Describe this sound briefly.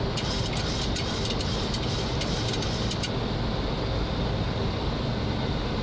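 Steady rushing noise inside a Boeing 737 flight deck on final approach, from airflow and the engines.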